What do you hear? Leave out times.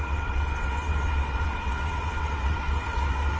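Steady low rumble of a distant freight train approaching, led by a Union Pacific locomotive, with several steady high tones held throughout.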